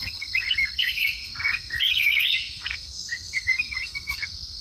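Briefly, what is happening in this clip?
Black-crested bulbuls singing.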